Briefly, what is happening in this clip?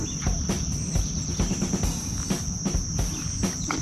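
Insects from the wooded riverbank calling in a steady, high-pitched chorus, with scattered light clicks and knocks from handling a fishing rod and reel on the kayak.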